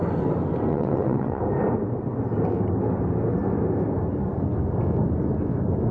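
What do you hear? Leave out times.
Jet engines of a Boeing 737 at takeoff power as it climbs out: a loud, steady roar.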